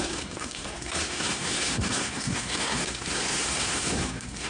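Packaging rustled and crinkled by hand as a package is searched through, with a couple of sharp handling clicks about one and two seconds in.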